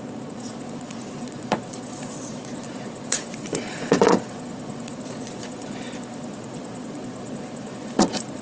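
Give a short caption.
Handling noise from a wire terminal and electrical tape roll being worked by hand: about six sharp, irregular clicks and knocks.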